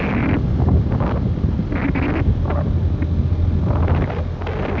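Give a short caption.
Wind rushing and buffeting over the microphone on a moving motorcycle, with the bike's engine running as a steady low hum underneath.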